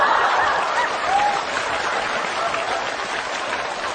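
Studio audience applauding, loudest at the start and slowly dying down.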